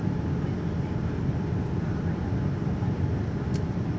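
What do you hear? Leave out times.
Steady in-cabin noise of a Boeing 787-9 airliner on approach with flaps out: the low rush of airflow and its Rolls-Royce Trent 1000 engines, with a faint steady whine above it.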